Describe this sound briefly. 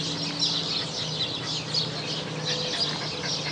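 Many small birds chirping in a quick, continuous chatter, with a faint steady hum underneath.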